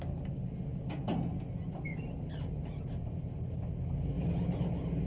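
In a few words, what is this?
pickup truck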